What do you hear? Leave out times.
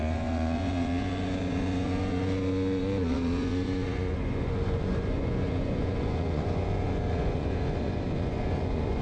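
On-board sound of a four-cylinder superbike lapping a race track: the engine climbs in pitch under hard acceleration, with several quick upshifts where the pitch drops suddenly.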